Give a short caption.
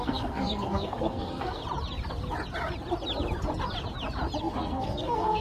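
A farmyard flock of chickens feeding: hens clucking in the mid range under a constant chatter of high, quick, falling peeps.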